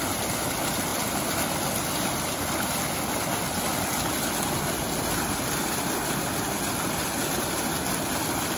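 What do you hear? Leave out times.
A fountain's foaming water jets splashing steadily into their basin, a constant rush of falling water.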